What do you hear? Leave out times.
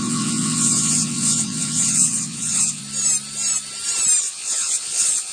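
Small rotary tool with a thin cut-off disc grinding into the die-cast metal body of a toy car, a high-pitched whine that dips in pitch again and again as the disc is pressed in.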